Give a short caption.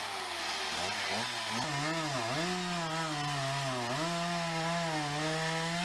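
Chainsaw cutting through a large fallen tree trunk, starting abruptly and running loud and continuous. Its pitch dips and rises again several times as it cuts.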